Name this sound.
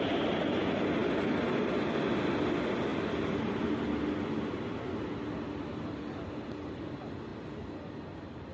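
freight train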